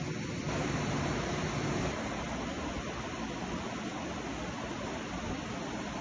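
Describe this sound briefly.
Diesel engine-driven generator sets of an SCR drilling rig running steadily, a constant loud mechanical drone.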